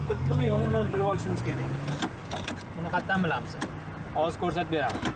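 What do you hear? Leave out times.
Low conversation between two men, with scattered short clicks and knocks.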